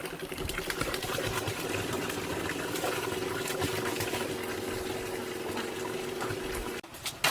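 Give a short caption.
Water pouring and trickling steadily.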